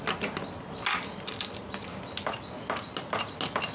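Scattered sharp clicks and knocks, the loudest about a second in, as the striking pad of a portable makiwara board is pressed down underfoot to test its spring.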